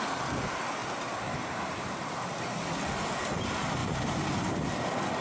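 Wind blowing on the microphone: a steady hiss with irregular gusty low rumbles, more of them in the second half.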